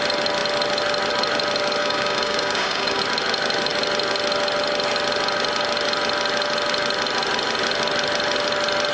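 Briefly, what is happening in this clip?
Lathe interrupted-turning a hardened bearing sleeve with a CBN insert.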